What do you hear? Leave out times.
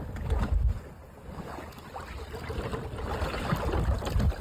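Water sloshing and splashing around the legs of someone wading, pushing a minibike by hand.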